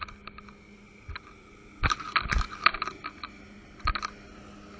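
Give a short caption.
Irregular clusters of sharp clicks and knocks heard underwater, as the jigged bucktail rig and its sinker tap and rattle on the shelly bottom.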